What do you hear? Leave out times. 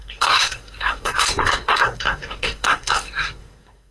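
A spoon scraping and knocking ground chutney paste out of a bowl into a frying pan: quick clinks and scrapes in two runs.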